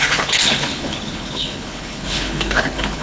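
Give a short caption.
Cardboard smartphone boxes being handled and shifted on a desk: scattered light taps and scrapes.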